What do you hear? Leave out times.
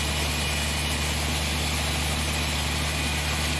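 Large band sawmill running while its blade cuts lengthwise through a big trembesi (rain tree) log: an even, unchanging low hum with a steady hiss over it.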